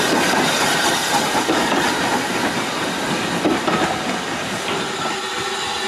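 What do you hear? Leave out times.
Hunslet 14-inch saddle tank steam locomotive and its carriage running past close by, wheels on the track with steam hissing.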